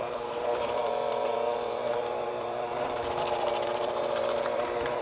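Electric hand mixer running at a steady whine, its beaters working through stiff shortbread cookie dough in a metal bowl.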